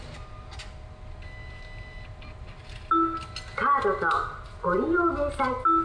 Japan, Tokyo, Shibuya, Jingumae, ６丁目 - cash machine
recorded with tascam dr-100 and binaural okm
Shibuya, Jingumae, ６丁目３０−１, 9 September 2011